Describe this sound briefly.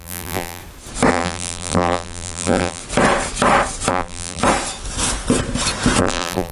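A kitchen knife chopping asparagus stalks and a carrot on a bamboo cutting board.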